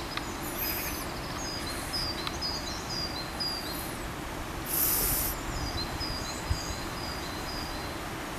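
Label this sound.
songbird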